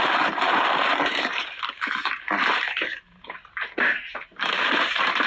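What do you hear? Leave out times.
Loud rustling and crinkling handling noise close to the phone's microphone, in two long stretches.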